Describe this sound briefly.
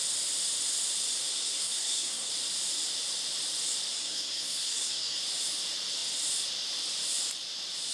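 Steady high-pitched hiss of the creekside bush.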